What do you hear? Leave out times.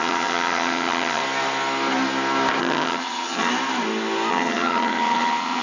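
Car engine revving hard at high rpm during a burnout, with the hiss of spinning, smoking tyres.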